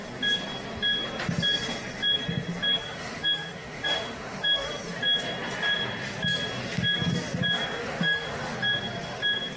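CPR metronome on a resuscitation device beeping evenly at the chest-compression pace, about 100 beeps a minute, with soft low thumps from the compressions and handling.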